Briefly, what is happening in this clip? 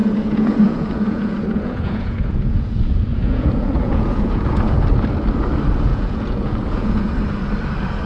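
Mountain bike riding down a dirt trail: wind rushing over the microphone, with irregular knocks and rattles from the rough ground.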